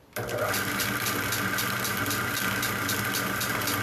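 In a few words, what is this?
coil winding machine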